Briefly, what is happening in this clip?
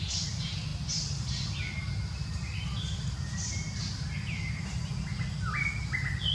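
Small birds chirping, with many short, quick calls and hooked notes repeated throughout, over a thin steady high tone and a low, even background rumble.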